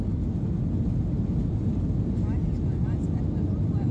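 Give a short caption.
Steady, loud rumble of jet engines and rushing air inside the cabin of a Ryanair Boeing 737 at takeoff power during takeoff and climb-out.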